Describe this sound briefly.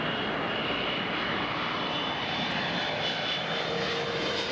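Airbus A330-223 wide-body jet with Pratt & Whitney PW4000 turbofans flying low overhead on final approach.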